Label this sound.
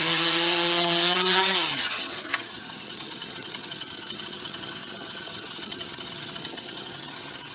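chainsaw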